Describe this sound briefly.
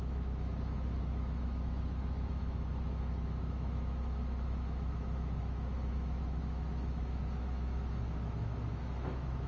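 Isuzu NPR HD box truck's engine idling steadily, a low even hum.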